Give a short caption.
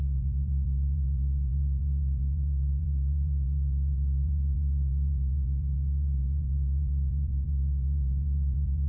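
Steady low drone of an airliner's turboprop engines and propellers heard inside the cabin, with several low humming tones held at a fixed pitch.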